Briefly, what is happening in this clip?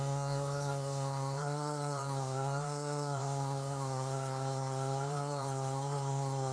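Bigbore two-stroke chainsaw, fitted with a 48 mm piston and cylinder kit (about 61.5 cc), cutting through a large log under load, its pitch wavering as it bogs and recovers in the wood.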